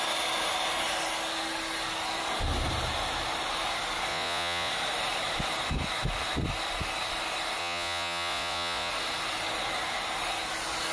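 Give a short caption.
Hot air gun blowing steadily as it heat-shrinks a tube sleeve onto a splice closure's cable port, with a faint steady hum under the rush of air and a few light knocks.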